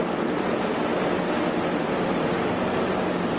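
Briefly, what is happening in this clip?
ZIL-131 army truck's V8 petrol engine running, the revs rising and falling unevenly several times.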